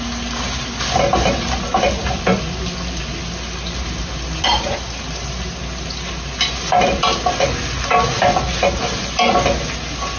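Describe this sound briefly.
Carrot sticks sizzling in hot oil in a pan while a wooden spatula stirs them, scraping and clicking against the pan.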